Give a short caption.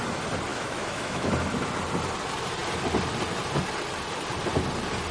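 Heavy rain pelting a car's windshield and roof, heard from inside the moving car: a dense, steady hiss with scattered louder drop hits.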